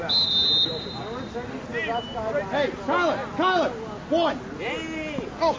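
Shouted calls from several voices across an open lacrosse field, none clear enough to make out, with a brief high steady tone about half a second in.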